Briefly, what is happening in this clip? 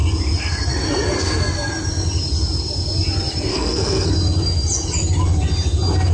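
Trackside ambience.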